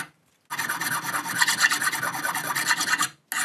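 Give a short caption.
Flat hand file rasping back and forth across the outer edge of a stainless steel nut clamped in a bench vise, filing it down toward a round ring. The filing is continuous, broken by a few sudden short gaps.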